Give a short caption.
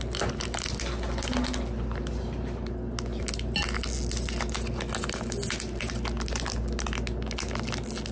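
Plastic snack wrapper crinkling and crackling in the hands in irregular bursts as it is twisted and pulled at while it resists opening. A steady low hum runs underneath.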